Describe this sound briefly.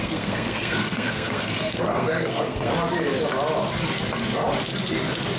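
Strips of pork belly, with garlic cloves and kimchi alongside, sizzling steadily on a hot griddle plate at a Korean barbecue.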